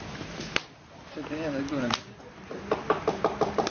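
A person's voice, with two sharp knocks about a second and a half apart and rapid clicky sounds mixed with voice near the end.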